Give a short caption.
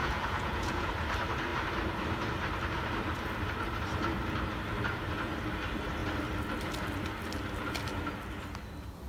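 Steam train running away into the distance, its sound slowly fading.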